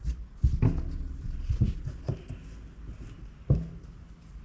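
Fabric lining being folded in half by hand: soft rustling with several dull knocks of handling spread through.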